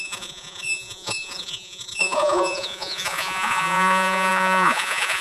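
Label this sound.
cow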